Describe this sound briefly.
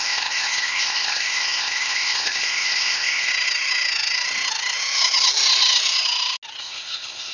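WPL C24 1/16-scale RC pickup's small electric motor and gearbox whining steadily as it crawls over gravel while carrying a load of rocks in its bed.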